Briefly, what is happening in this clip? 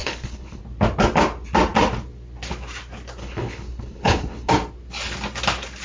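Quart-size plastic freezer bags being handled.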